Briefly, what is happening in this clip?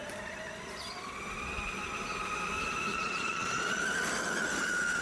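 Electric drive of a Traxxas E-Revo RC truck whining, its pitch rising and falling with the throttle through several bursts, cutting out briefly a few times.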